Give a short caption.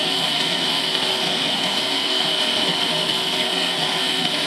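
Band sawmill running steadily, its blade cutting through a large log, with a high-pitched hiss over a steady machine hum.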